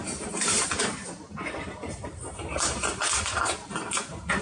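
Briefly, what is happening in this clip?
Paper rustling and crackling as a booklet of sticker sheets is handled and bent to peel stickers off, with light taps as a sticker is pressed onto a planner page. The noises come in short irregular clusters.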